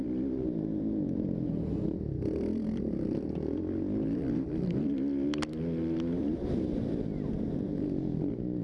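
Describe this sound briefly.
Motocross bike engines revving and easing off continuously, their pitch rising and falling with throttle and gear changes as the bikes race around the track.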